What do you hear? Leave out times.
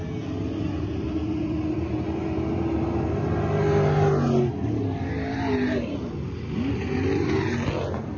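Several dirt-track stock cars running laps on a clay oval, their engines revving and swelling as they pass and fading as they go round.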